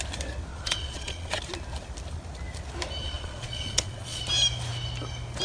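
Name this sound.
bird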